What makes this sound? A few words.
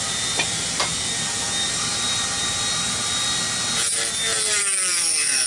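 rotary tool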